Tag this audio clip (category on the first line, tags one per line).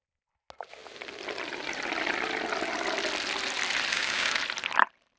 Sound effects > Objects / House appliances
FR-AV2
tap
Tascam